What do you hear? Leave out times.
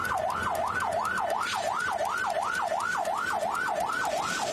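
Airport fire-rescue truck on the move, its engine and road noise steady.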